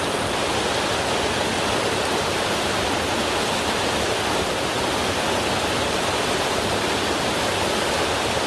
Route du Châtelard, Liddes, Suisse - Torrents DAron in winter
A little river in Wallis (Swiss) under the ice and snow. A cold day -10c (14F). Record with a Zoom and rework at home.